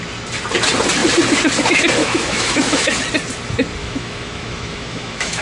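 A dog splashing and pawing at the water of a plastic kiddie pool, giving a quick run of short grunts and whines, busiest between about a half and three and a half seconds in.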